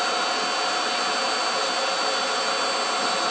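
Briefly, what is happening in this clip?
SNK BFR-3500 CNC horizontal boring mill running under power.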